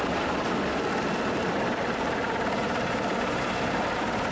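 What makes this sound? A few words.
helicopter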